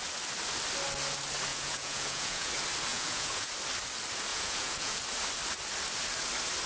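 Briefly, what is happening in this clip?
Rain falling steadily, an even hiss without pause.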